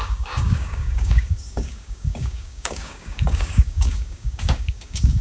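Footsteps on a wooden deck: a series of dull, uneven thuds with a few sharp clicks in between.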